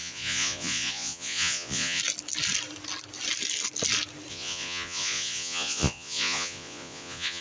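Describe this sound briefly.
Flamin' Hot Cheetos being crushed by hand in their plastic snack bag.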